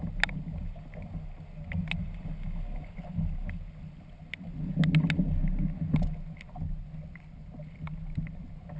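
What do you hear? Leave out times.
Water sloshing and splashing against the hull and outriggers of a Hobie Tandem Island sailing kayak in choppy sea, with wind rumbling on the microphone and scattered knocks and clicks of gear.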